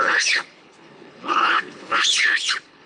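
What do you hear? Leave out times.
Long-tailed macaques screaming during a fight.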